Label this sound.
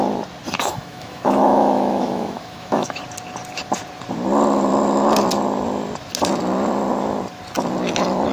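cat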